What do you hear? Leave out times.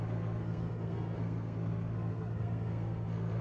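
Steady electric hum from a mains-powered motor.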